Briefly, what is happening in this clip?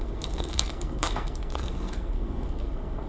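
Foil Yu-Gi-Oh booster pack wrapper being torn open by hand, crinkling in irregular short bursts with pauses between.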